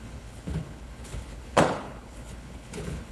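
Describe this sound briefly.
Small boxed lights and packaging being handled and set down on cardboard.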